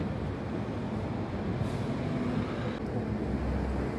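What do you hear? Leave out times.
Hong Kong double-decker tram running along the rails, a steady rumble of the wheels and car body heard from inside the upper deck.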